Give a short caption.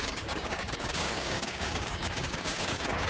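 Blizzard wind rushing loudly and steadily, with a dense crackling texture.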